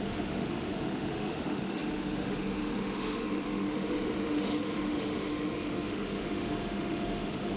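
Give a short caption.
Steady electrical hum with a constant tone inside a BTZ-5201 trolleybus cabin, the vehicle standing still or barely moving.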